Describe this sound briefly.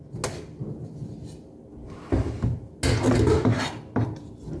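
Kitchen knife chopping onion on a plastic cutting board: quick runs of knocks of the blade striking the board.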